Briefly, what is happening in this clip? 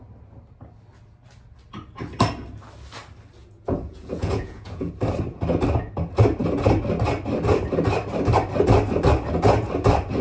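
A hand tool worked back and forth against a piece of wood clamped in a bench vise.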